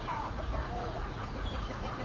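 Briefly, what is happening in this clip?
Chickens clucking.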